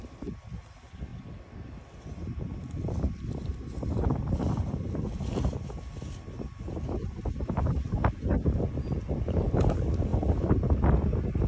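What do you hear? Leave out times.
Wind buffeting the microphone.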